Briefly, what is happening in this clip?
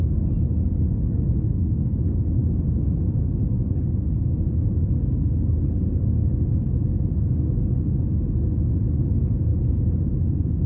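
Cabin noise inside an Airbus A321-231 climbing after takeoff: a steady, loud low rumble from its IAE V2500 engines and the airflow over the fuselage, with a faint steady hum above it.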